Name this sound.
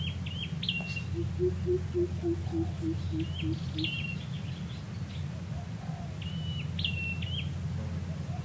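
bird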